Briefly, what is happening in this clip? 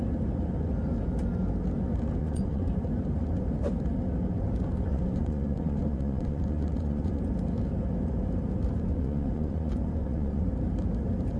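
Jet engines of an Airbus A320-family airliner heard from inside the cabin, running loud and steady as the plane moves along the runway.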